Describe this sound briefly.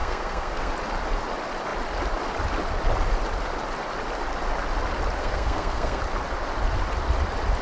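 The Eel River flowing over a gravel bar and riffles: a steady rush of running water.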